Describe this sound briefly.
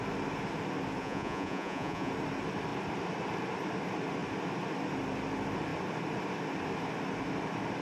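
JCB 3DX backhoe loader's diesel engine running steadily under load as the backhoe arm digs and dumps soil. Its pitch wavers slightly.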